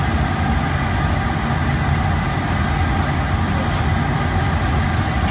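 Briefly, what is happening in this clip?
Steady rumble of a laboratory fume hood's exhaust airflow.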